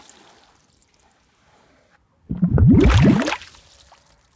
Air bubbles underwater, recorded from surface, gurgle, released from a hollow pot
Some small device with hollow space, put underwater and releasing the air. Bubbles recorded from above the water. Close. Gurgle.